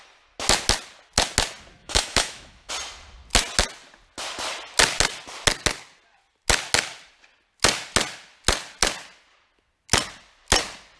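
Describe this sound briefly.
Norinco 320 UZI-clone pistol-calibre carbine fired semi-automatically, about two dozen sharp shots mostly in quick pairs, with short pauses between the pairs as the shooter moves from target to target. Each shot has a brief ringing tail.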